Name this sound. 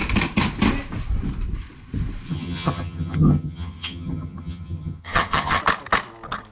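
airsoft gun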